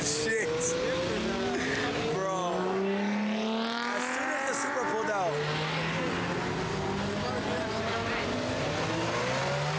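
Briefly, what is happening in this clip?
Several performance cars accelerating hard past, one after another. Each engine's note rises in pitch and drops back at every gear change.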